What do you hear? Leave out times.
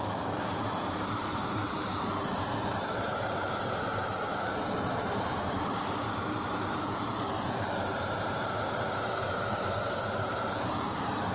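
Propane roofing torch burning steadily, its flame heating roofing tar on metal counter flashing.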